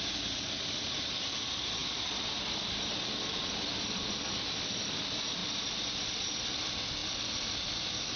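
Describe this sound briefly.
Chevrolet Tahoe's Vortec V8 idling with the hood open, a steady high-pitched whine over the engine noise.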